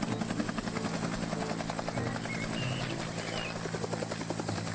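Bell UH-1 'Huey' military helicopter lifting off and climbing, its two-blade main rotor beating in a rapid steady chop over the turbine's hum.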